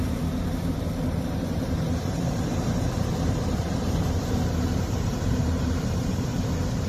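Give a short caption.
Farm diesel engine running steadily at a constant speed, with a strong low hum.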